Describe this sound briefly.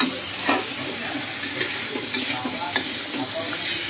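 Futko being stir-fried in masala in a metal kadai with a metal spatula.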